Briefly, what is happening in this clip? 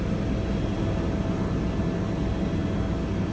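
Helicopter's turbine engine and rotor heard from inside the cabin: a loud, steady drone with a fast low pulsing from the rotor.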